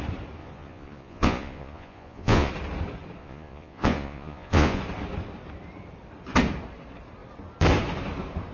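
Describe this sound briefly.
Aerial firework shells bursting overhead.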